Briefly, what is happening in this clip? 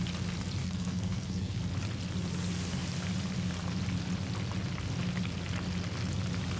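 King shrimp frying in hot oil: a steady sizzle with scattered fine crackles, over a low steady hum.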